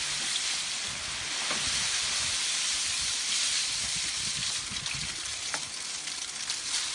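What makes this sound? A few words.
plastic scrap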